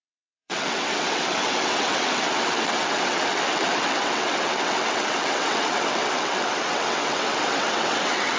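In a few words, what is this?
ocean surf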